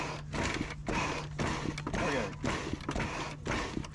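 Hand hammer striking hot iron on an anvil in a steady rhythm, about two blows a second, bending the bar.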